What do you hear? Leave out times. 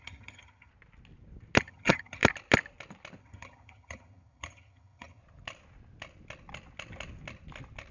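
Paintball markers firing.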